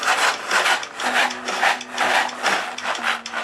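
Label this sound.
shaker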